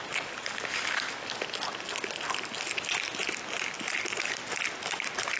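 Capybara gnawing and chewing a yam: a quick, irregular run of small crunches and clicks, several a second.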